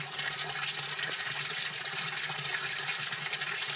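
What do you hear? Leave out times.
Water from an aquaponics grow bed's running bell siphon pouring and splashing steadily into the fish tank below, the falling stream aerating the tank water.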